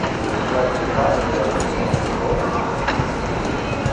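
Hoofbeats of a show-jumping horse cantering across a grass arena, a run of short irregular impacts over a steady murmur of voices.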